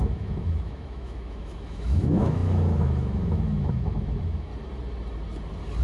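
2011 Chevy Camaro SS 6.2-litre V8 revved in park through a true dual exhaust with Flowmaster Hushpower mufflers: two quick blips, about two seconds in and about six seconds in, each rising sharply and then dropping back toward idle. It opens as a previous rev falls away.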